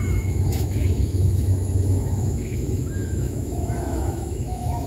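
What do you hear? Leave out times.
Birds calling in a rural outdoor ambience.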